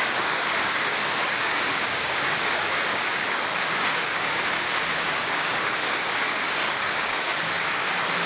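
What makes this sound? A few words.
applause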